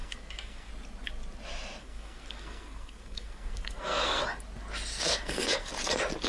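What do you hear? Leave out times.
Close-miked eating sounds: chopsticks clicking lightly in a hotpot.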